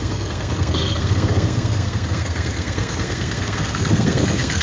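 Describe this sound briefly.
A small motor vehicle's engine running while riding along a road. Its note rises and falls with speed over steady road noise.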